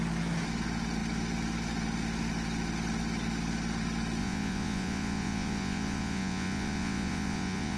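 Kubota compact tractor's diesel engine running at a steady speed as it drives a PTO post hole auger boring into hard clay.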